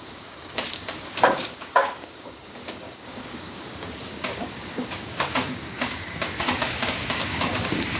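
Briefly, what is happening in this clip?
Hand pallet jack loaded with about 1,500 lbs of welding rod being pushed and pulled over a concrete floor, its wheels rumbling as it rolls.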